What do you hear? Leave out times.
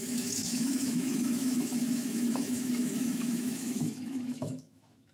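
Water running from a bathroom sink tap and splashing as a face is rinsed of soap.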